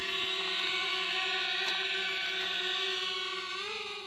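Quadcopter drone's propellers and motors whining steadily in flight, the pitch rising slightly near the end.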